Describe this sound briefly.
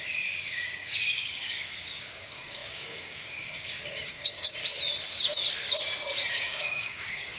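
Small songbirds singing.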